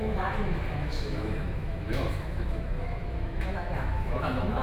KFC, Taoyuan City - KFC
Young voice conversation, Sony PCM D50 + Soundman OKM II